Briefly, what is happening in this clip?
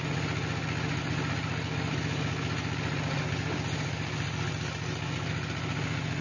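Band sawmill running with a loud, steady drone, its blade sawing teak logs.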